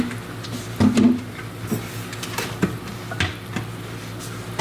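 Scattered light clicks and knocks of kitchen containers and utensils being handled, with a louder thump about a second in, over a steady low hum.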